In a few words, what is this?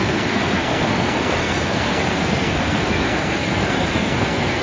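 river rapids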